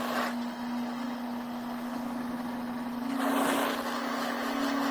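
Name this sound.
gas torch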